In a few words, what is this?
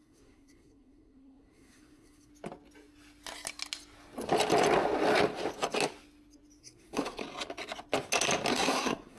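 circuit boards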